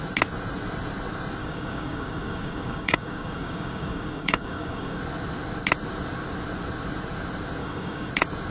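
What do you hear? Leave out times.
Computer mouse clicking: ten single sharp clicks at irregular intervals, over a faint steady hiss.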